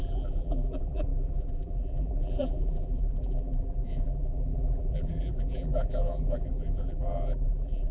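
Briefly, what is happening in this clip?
Steady low rumble of a car's engine and tyres on the road, heard from inside the moving car's cabin.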